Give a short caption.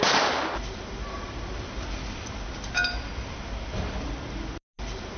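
Street noise at a police arrest.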